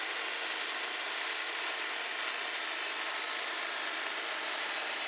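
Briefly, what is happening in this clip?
Wood-Mizer LT40 band sawmill running, its bandsaw blade cutting along a cottonwood log with a steady engine note and a high hiss.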